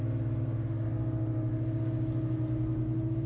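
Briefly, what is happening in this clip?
Outboard motor on an open wooden fishing boat running steadily at cruising speed, a constant low engine hum.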